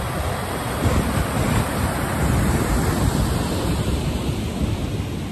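Ocean surf: a wave breaking and white water rushing, swelling about a second in and easing toward the end, with wind on the microphone.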